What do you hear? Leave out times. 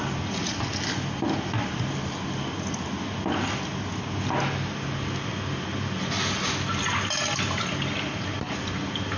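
Metal kitchenware clinking and knocking as an aluminium lever fruit press and metal bowls are handled.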